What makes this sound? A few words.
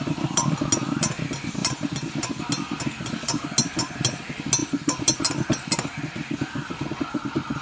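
spoon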